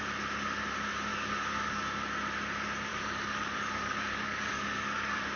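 Sawmill band saw driven by a stationary diesel engine, running steadily as a long log is fed through the blade.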